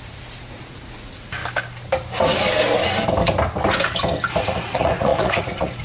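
Kitchen faucet running into a sink while a glass container is rinsed and handled, with light clatter of dishes. It starts with a knock about two seconds in; before that, only a few soft knocks.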